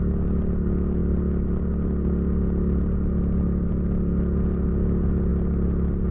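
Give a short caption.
Yamaha MT-07 (FZ-07) motorcycle's parallel-twin engine running steadily under way at a nearly constant pitch.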